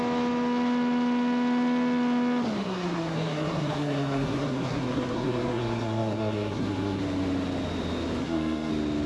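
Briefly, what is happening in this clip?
Light bush-plane propeller engines in a STOL drag race. The engine drone swoops in pitch as a plane passes, holds a steady high pitch at full power.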